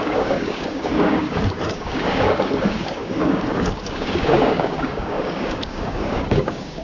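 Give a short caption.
Kayak paddle strokes dipping and splashing in calm water, with repeated surges of splashing and water lapping against the plastic sit-in kayak's hull, and some wind rumbling on the action camera's microphone.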